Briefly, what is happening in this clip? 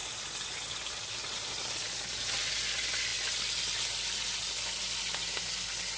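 Fish pieces frying in hot oil in a pan.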